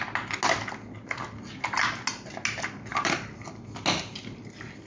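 An Alaskan malamute eating dry kibble from a stainless steel bowl: irregular crunching and clicking as it chews, with a few sharper crunches standing out.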